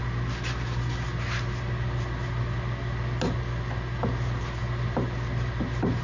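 Steady low hum with several sharp light taps and clicks, the loudest about halfway through, from hands working peel ply over a resin-wet carbon fiber layup.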